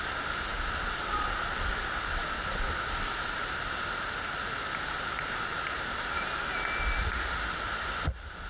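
Steady rush of water from a FlowRider sheet-wave machine, pumped water streaming in a thin sheet up the padded ride surface. A single sharp knock about eight seconds in, after which the rush is briefly quieter.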